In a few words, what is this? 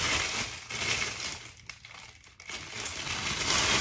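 plastic wrapping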